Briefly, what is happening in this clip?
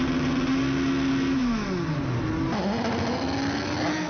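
Naturally aspirated Honda drag car making a full-throttle quarter-mile pass.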